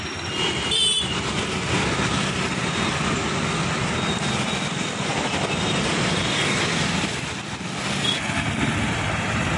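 Road traffic: motorbikes and other vehicles running past on a city road, a steady rumble of engines and tyres.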